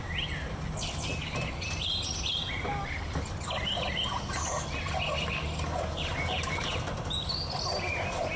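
Domestic hens clucking softly while small birds chirp.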